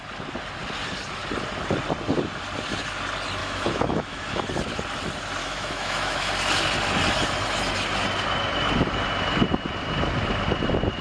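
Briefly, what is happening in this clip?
Cummins 6BTA turbo diesel of a tracked drill rig running.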